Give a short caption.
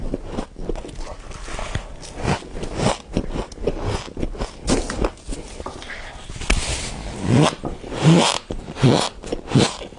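Thick freezer frost being scraped and broken up with a plastic scraper: an irregular run of crunchy scrapes.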